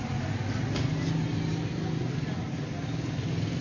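Street traffic noise dominated by a motor vehicle engine running steadily close by, a continuous low hum.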